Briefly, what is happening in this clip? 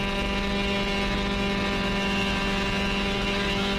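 Race car engine heard from inside the cockpit, held at high, steady revs under full throttle.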